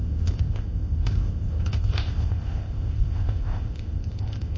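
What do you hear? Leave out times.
A steady low hum of room tone, with scattered small clicks and rustles as a pair of wire-rimmed glasses is taken off and handled.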